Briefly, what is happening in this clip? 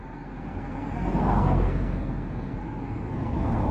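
Three cars passing by on the road one after another.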